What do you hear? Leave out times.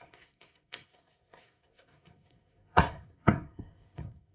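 A deck of fortune-telling cards being shuffled by hand, a long run of quick soft flicks.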